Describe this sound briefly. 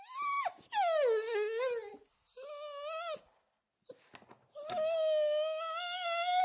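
A dog howling and whining: about six drawn-out, pitched calls with gaps of silence between them.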